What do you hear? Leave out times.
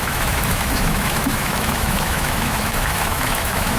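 Steady rain falling on several kinds of surfaces, with scattered individual drops ticking sharply through the even hiss.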